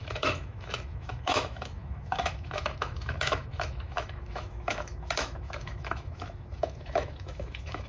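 Doberman chewing a raw pork bone with meat on it, its teeth crunching and cracking the bone in sharp, irregular snaps, a few a second. The loudest crack comes about one and a half seconds in.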